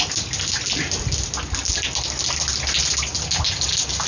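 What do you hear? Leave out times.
Heavy wet snow falling and dripping: an irregular patter of small ticks and drips over a steady high hiss.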